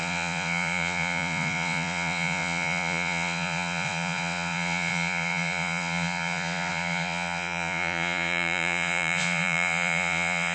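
Hino Mega truck's J08 six-cylinder diesel idling steadily, heard close to its four-pipe straight exhaust.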